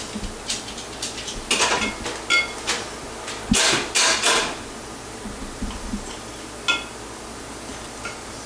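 Metal cake knife clinking and knocking against a glass cake stand and plates while cake is sliced: scattered light clinks, some ringing briefly, and three louder knocks in quick succession about three and a half seconds in.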